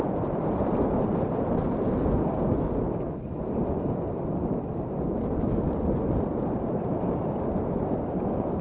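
Steady rushing wind noise on an action camera's microphone, carried on a bicycle riding along a dirt road.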